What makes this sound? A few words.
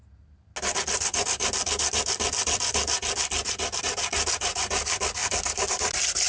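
sanding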